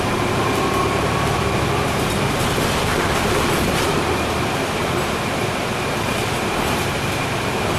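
Cabin noise inside a NABI 416.15 transit bus under way, heard from near the rear: its Cummins ISL9 diesel engine running steadily with road and tyre noise, and a brief louder rush about two and a half seconds in.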